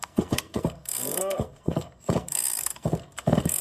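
Chainsaw recoil starter pulled several times in quick strokes, the ratcheting starter turning the two-stroke engine over against compression without it firing. The compression is still firm.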